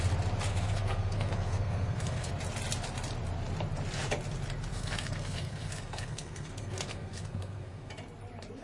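Clicks, taps and plastic rustles of spice packets being handled and closed with a hand-lever bag sealer, over a steady low hum.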